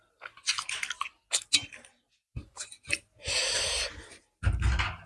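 A person chewing mouthfuls of maize rice and curry eaten by hand, close to the microphone, in irregular bursts of varying loudness, the loudest near the end.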